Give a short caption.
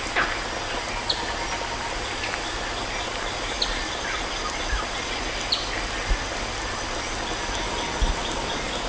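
Steady hiss of running water through a planted indoor stream enclosure. Over it come a few short descending bird whistles.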